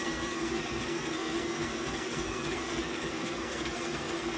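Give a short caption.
Kenwood Chef stand mixer running its mincer attachment with a steady electric whir and hum while onion is fed through to push the leftover meat out of the mincer.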